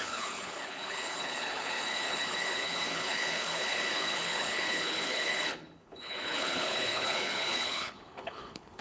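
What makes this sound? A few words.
cordless drill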